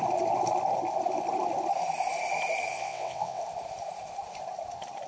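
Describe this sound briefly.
Scuba diver breathing underwater through a regulator.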